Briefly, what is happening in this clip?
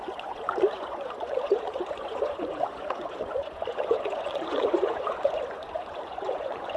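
River water gurgling and trickling steadily around the drifting boat, a busy babble of small bubbling splashes.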